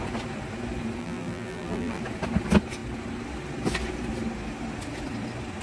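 Small clicks and taps of a battery cable lug and terminal hardware being handled and fitted on a sealed lead-acid battery's terminal, with two sharper clicks about three and four seconds in, over a steady low hum.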